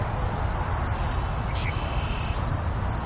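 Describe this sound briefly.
Crickets chirping.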